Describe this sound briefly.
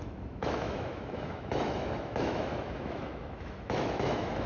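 Fireworks exploding.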